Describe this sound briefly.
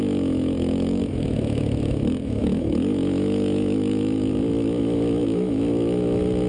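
Quad (ATV) engine running hard under load, its pitch climbing and dropping again and again with throttle and gear changes, heard close from the machine itself.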